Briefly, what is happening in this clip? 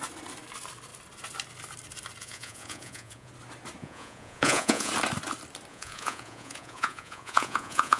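A spade digging and turning over soil: scraping, gritty strokes in irregular bursts, with clinks of the blade, as wood ash is worked in.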